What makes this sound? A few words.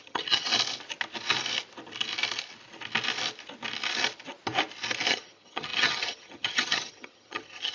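pill grinding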